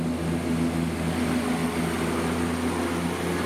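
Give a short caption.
Diesel train engine running at a steady note.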